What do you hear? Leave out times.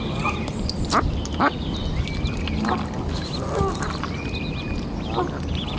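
Mallard ducklings peeping continually in short, high chirps. About seven sharp, louder sounds stand out above the peeping.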